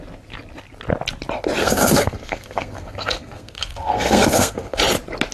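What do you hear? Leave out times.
Close-miked mukbang eating sounds.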